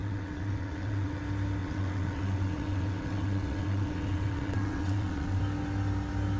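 Steady mechanical hum of a running motor, with a low throb that pulses evenly.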